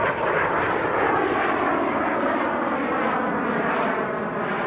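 BAC Strikemaster's Rolls-Royce Viper turbojet flying a low display pass: a loud, steady jet roar with a whine that falls in pitch as the aircraft goes by.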